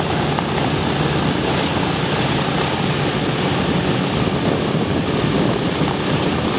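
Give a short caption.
Boeing B-17 Flying Fortress's Wright R-1820 Cyclone nine-cylinder radial engines idling steadily, with propellers turning.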